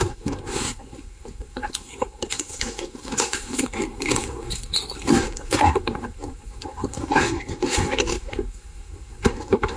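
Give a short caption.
Cardboard box and packaging of a toy RC tour bus being opened and unpacked: rustling and scraping of cardboard.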